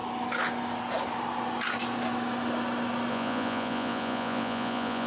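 Open switching power supply humming steadily. It clicks a few short times in the first two seconds as the heated bed's MOSFET switches the bed's load on and off.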